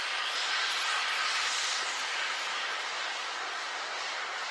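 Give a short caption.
LMS Class 5MT 'Black Five' 4-6-0 steam locomotive pulling away with a steady rush of steam that fades as it draws off.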